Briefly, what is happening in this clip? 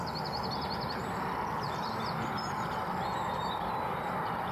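Remote-controlled carp bait boat's electric motors humming steadily, wavering slightly and fading away as it runs out across the lake. Small birds chirp now and then.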